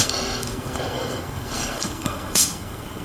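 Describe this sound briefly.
Close, heavy breathing of a person holding the camera, with a few sharp clicks or snaps.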